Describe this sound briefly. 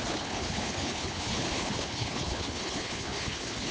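Large waterfall pouring down a steep rock face into a plunge pool: a loud, steady rush of falling and churning water.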